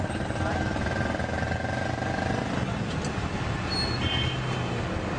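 Inside a moving Ambassador taxi with its windows open: the car's engine hums steadily under the noise of surrounding city traffic.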